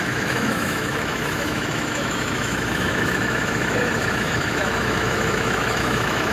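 Diesel engine of an Escorts F15 Hydra crane running steadily while the crane lifts a slung load, with a steady high whine over the engine noise.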